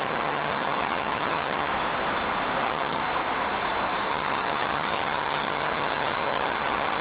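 Steady running noise of a train, an even rumble and hiss with a thin, steady high-pitched whine over it.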